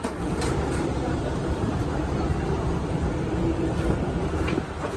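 Steady running noise of a PCC streetcar standing at a stop, with a low hum from its equipment partway through.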